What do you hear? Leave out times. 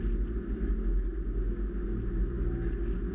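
Four-wheel-drive vehicle driving along beach sand: a steady engine drone with heavy wind rumble on the microphone.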